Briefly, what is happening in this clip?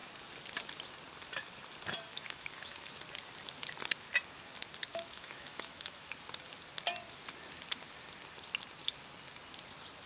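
Meat and an egg frying on a grill over an open wood fire: a soft steady sizzle with many sharp crackles and pops scattered throughout.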